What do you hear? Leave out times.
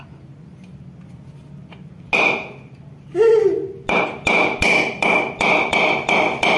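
Hammer blows on a coconut: a few strikes on a screwdriver set against the shell.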